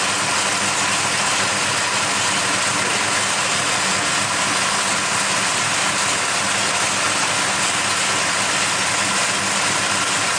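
Dodge Dart's Mopar 360 V8, bored out to 408 cubic inches, idling steadily.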